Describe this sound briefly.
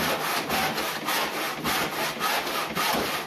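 Backsaw in a Millers Falls miter box crosscutting a wooden board by hand, in quick, even back-and-forth strokes.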